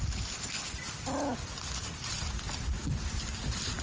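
Schnoodle puppies playing, with one short, soft whimper about one and a half seconds in and a soft knock near the end, over a faint low rumble.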